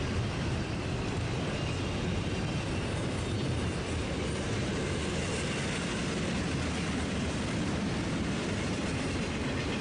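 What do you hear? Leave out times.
Double-stack intermodal freight cars rolling steadily past, steel wheels running on the rails in a continuous loud roar, with faint high-pitched tones coming and going.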